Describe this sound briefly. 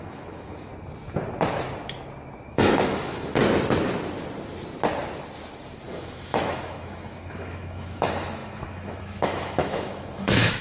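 Firework bangs: a dozen or so sharp reports at uneven intervals, each with a short echoing tail, over a faint hiss, as a mortar shell is fired from a homemade firework launcher tube.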